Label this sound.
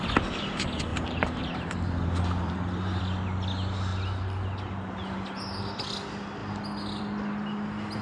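bird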